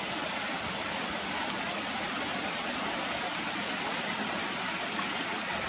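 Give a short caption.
Steady rush of a mountain stream running over rocks, with a few brief knocks on top.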